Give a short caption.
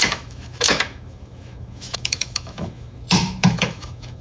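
Sharp metallic clicks and clinks from a wrench and a torque wrench on a car's front strut top-mount nuts as they are tightened to torque.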